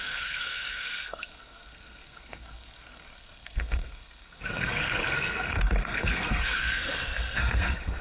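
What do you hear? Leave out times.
Scuba diver breathing through a regulator underwater.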